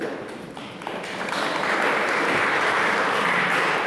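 Congregation applauding, building up about a second in and holding steady.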